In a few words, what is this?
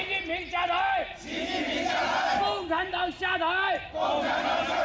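crowd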